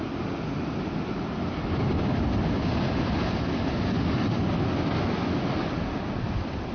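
Ocean surf surging into a narrow inlet in black lava rock, rushing and breaking into white water. A bigger surge builds about one and a half seconds in and eases off near the end.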